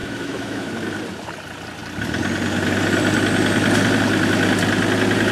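Land Rover Discovery TD5's five-cylinder turbodiesel engine running under load as the truck crawls through mud; the engine gets louder about one and a half seconds in and holds there.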